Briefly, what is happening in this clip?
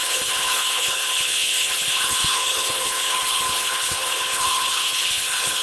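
Electric plunge router spinning up and running with a steady high whine as it cuts a recess into an oak and epoxy-resin clock face.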